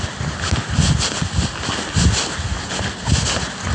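Bare feet walking on grass: soft, irregular footfalls, with two sharper clicks.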